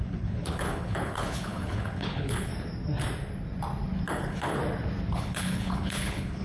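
Table tennis ball clicking off rackets and the table in a rally: a string of sharp ticks, about one every half second to second, over a steady low hum.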